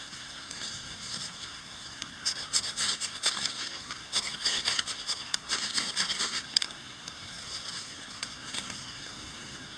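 A small wood fire crackling as a burning tinder bundle catches the kindling above it. Dense, sharp crackles between about two and a half and seven seconds in, sparse ones before and after.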